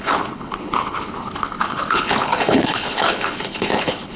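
Hands handling a small cardboard box and lifting a paper card out of it: scattered light taps, scrapes and rustles of card and paper.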